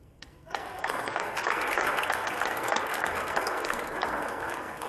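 Congregation applauding in a large hall, starting just under a second in and dying away near the end.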